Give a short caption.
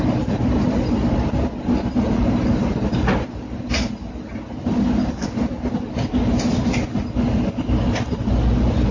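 Loud, steady rumbling noise with a low hum.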